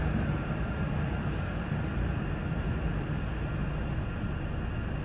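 Driverless Sillim Line rubber-tyred light-metro train running away down the tunnel: a steady rumble that eases slightly as it recedes, with a faint high whine that fades out.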